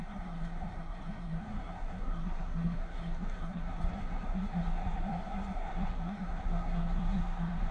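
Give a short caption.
Tyne & Wear Metro train running along the line, heard from the driver's cab: a steady hum with a low rumble of the wheels on the rails.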